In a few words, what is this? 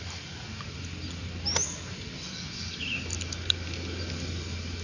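bird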